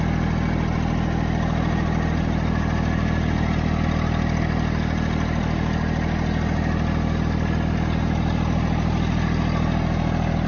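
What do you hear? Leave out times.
Massey Ferguson GC1723E compact tractor's three-cylinder diesel engine running at a steady speed as the tractor drives with a loaded front loader, heard from the driver's seat.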